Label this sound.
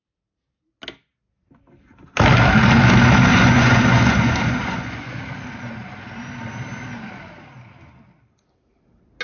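food processor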